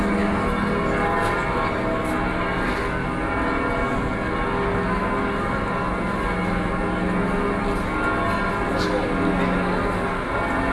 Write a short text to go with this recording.
Church bells, Walking in the streets